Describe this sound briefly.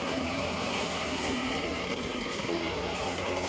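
Engine-driven brush cutter running hard, its engine pitch dipping and climbing again several times as the blade works through grass.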